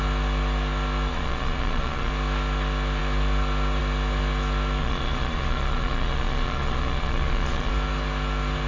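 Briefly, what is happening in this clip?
Steady electrical mains hum, a stack of constant tones.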